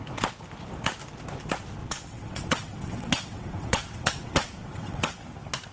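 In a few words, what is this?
dry twigs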